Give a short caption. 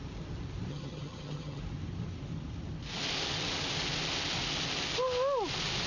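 Heavy rain on a moving car heard from inside the cabin: a steady, loud hiss of rain and wet road.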